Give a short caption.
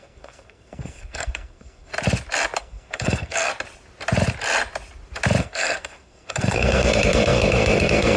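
Husqvarna two-stroke chainsaw being pull-started: a few faint clicks.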